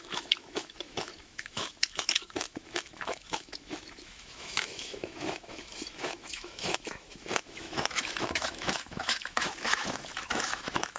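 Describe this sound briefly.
Shaved ice crunched and chewed close to a clip-on microphone: a rapid stream of crisp cracks and crackles that keeps up without a break.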